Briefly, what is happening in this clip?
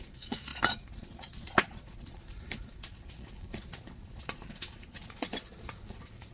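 Wood campfire crackling with many irregular sharp pops, along with small handling sounds of a metal camping mug and a paper sachet.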